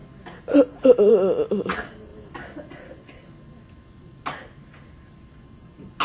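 A young woman coughing in fits: a loud cluster of coughs about a second in, with a wavering voiced sound in it, then single coughs around two and a half, four and a half and six seconds in.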